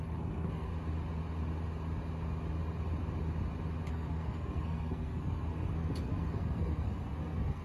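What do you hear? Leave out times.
Tractor engine running steadily at a constant speed.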